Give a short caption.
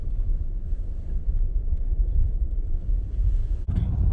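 Road noise inside a vehicle's cabin as it drives a rough country road turning to gravel: a steady low rumble of tyres and engine.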